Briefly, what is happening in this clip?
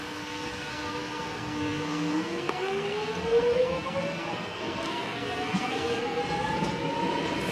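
Electric suburban train, a Melbourne High Capacity Metro Train, pulling away from a platform.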